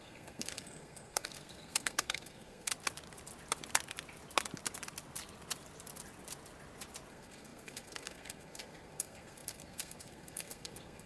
Gabre, France - Melting snow
Melting snow on leaves with wind, Zoom H6